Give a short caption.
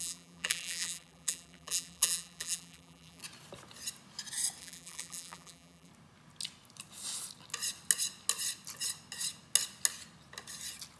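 Chopsticks and a metal spoon tapping and scraping on a metal baking tray, gathering the last noodles and chili flakes.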